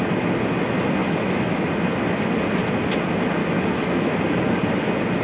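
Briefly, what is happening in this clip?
Steady cabin noise inside an Airbus A380-800 on final approach, heard at a window seat over the wing: an even rush of airflow and engine sound. A few faint clicks come through.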